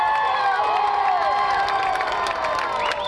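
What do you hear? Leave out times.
Football crowd and sideline voices shouting, calling and cheering.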